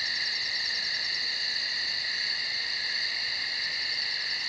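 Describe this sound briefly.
A steady, shrill chorus of night insects.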